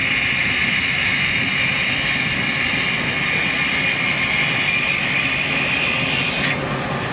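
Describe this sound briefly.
Twin-section diesel locomotives running along a station track: a heavy diesel rumble with wheel and rail noise.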